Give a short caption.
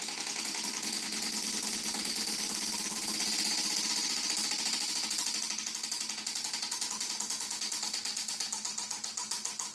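Spinning prize wheel, its pointer flapper clicking against the pegs round the rim.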